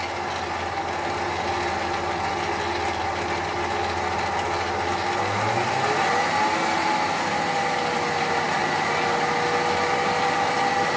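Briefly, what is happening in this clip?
Electric stand mixer running steadily, its wire whisk beating eggs and sugar in a stainless-steel bowl.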